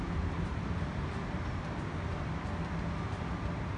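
Steady low rumble of vehicle and traffic noise.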